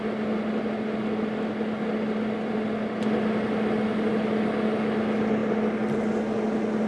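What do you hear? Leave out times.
TIG welding arc on a steel socket from a Lincoln TIG 200.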